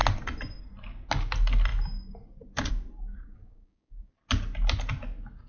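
Computer keyboard typing: runs of quick key clicks, with a short pause a little past halfway, then a few more keystrokes ending with the Enter key.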